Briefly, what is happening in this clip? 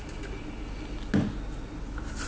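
Plastic peanut butter jars and their screw lids handled on a tabletop: scattered clicks and knocks.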